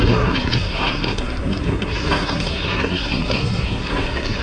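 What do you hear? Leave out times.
Mountain bike riding down a dirt trail: steady tyre and ground noise with the bike's rattles and clicks over the bumps.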